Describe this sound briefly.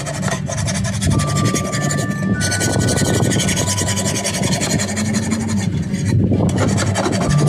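Hand file rasping along the steel blade of a push lawn mower tipped on its side, sharpening the cutting edge. Repeated scraping strokes with a few short breaks.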